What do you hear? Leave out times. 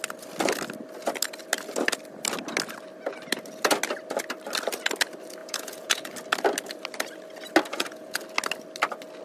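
Split firewood being tossed from a pickup bed onto a pile.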